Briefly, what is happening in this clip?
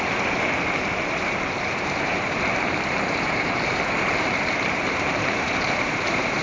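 Heavy rain pouring onto a wet wooden deck: a loud, steady hiss of drops.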